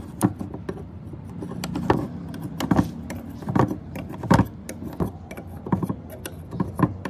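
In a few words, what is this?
wrench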